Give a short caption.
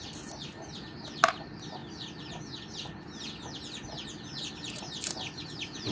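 Birds chirping.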